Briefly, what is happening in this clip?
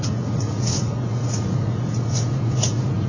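Scissors snipping through wheatgrass blades.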